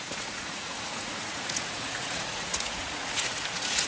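Steady rain falling on wet stone paving, an even hiss with a few sharper drops standing out.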